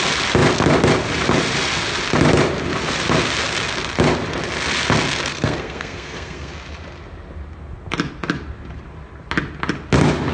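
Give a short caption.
Fireworks display: a dense barrage of aerial shells bursting in rapid bangs over continuous crackling.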